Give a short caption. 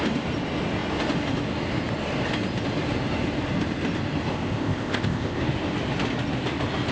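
Norfolk Southern double-stack intermodal freight train rolling past, its well cars' steel wheels rumbling and clattering steadily along the rails.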